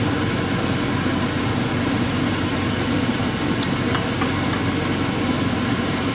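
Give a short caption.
A steady rushing hum throughout, with a few light knocks of a wooden spatula against a stainless steel pot as chicken adobo is stirred.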